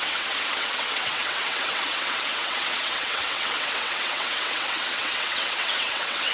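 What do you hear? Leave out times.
Shallow forest stream flowing over rocks, a steady rushing of water.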